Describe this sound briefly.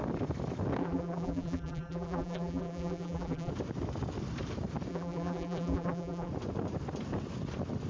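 Steady wind rushing over the microphone while riding a motorcycle with a sidecar, mixed with the bike's running engine and tyre noise on the road.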